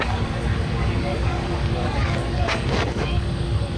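Low, steady rumbling noise on a phone's microphone, with three sharp clicks, one right at the start and two close together near the three-second mark, over faint background voices.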